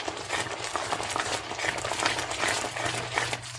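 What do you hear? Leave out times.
Thick, creamy alfredo sauce simmering and bubbling in a pan while a spatula stirs it.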